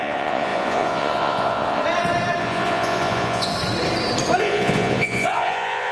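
Futsal play on a wooden indoor court: the ball being kicked and bouncing, shoes squeaking and players calling out, echoing in a large hall.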